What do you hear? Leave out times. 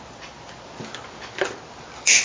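Hands working the wires of a computer power supply with a hand tool on a workbench.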